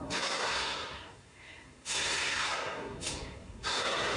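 A woman breathing hard under exertion: three soft breaths, about one every one and a half to two seconds, each fading away.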